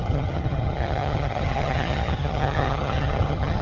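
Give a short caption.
Wind buffeting the microphone of a camera on a moving motorcycle, a steady rushing noise with the bike's engine and road noise under it.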